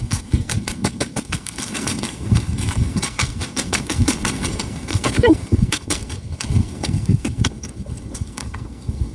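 Machete chopping a thin dry branch held upright: a fast, irregular run of sharp whacks, several a second, as the blade hacks at the wood.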